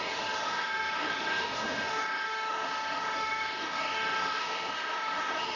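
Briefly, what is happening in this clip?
Express train running at speed, heard from an open coach door: wheel and wind rush with some clickety-clack of wheels on rail joints.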